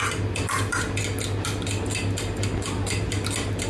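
Fork beating eggs in a bowl, its tines clicking against the bowl's side in a quick, fairly regular rhythm of about four strokes a second.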